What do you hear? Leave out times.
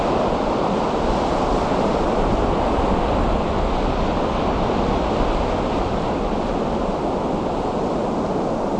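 Pacific Ocean surf breaking and washing continuously onto a sandy beach, a steady rushing wash with no single wave standing out, with wind blowing.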